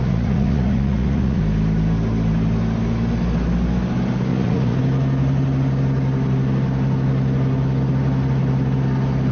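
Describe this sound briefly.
A vehicle's engine runs steadily, heard from inside the cabin while it drives along a dirt track.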